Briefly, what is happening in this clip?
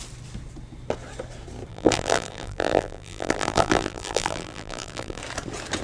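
Plastic wrapping on a trading-card box crinkling and rustling as the box is handled, with a few sharp knocks of the box.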